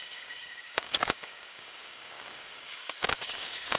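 Bicycle chain being fitted onto the chainring and rear derailleur: a few sharp metallic clicks of the links, in a cluster about a second in and another past three seconds in.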